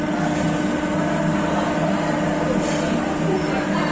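A steady machine-like hum with a constant low tone over a background rush, unchanging throughout.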